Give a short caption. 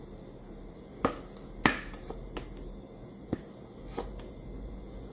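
A spatula scraping and knocking against a metal mixing bowl as whipped cream is scooped out of it.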